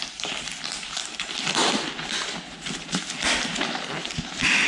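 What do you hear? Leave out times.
Disposable rubber gloves being pulled on and stretched over the hands, rustling and crinkling, with sharp snaps of the rubber.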